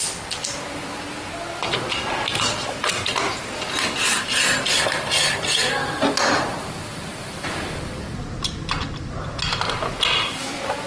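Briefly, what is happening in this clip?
Steel transmission gears and a shift fork clinking and scraping as they are handled and slid onto shafts in the aluminium crankcase half of a 70cc motorcycle engine: an irregular run of sharp metallic clicks and clinks.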